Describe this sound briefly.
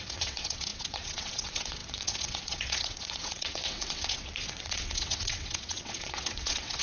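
Thick slime mixed with clay being kneaded, folded and stretched by hand: a continuous run of small sticky crackles and squelches.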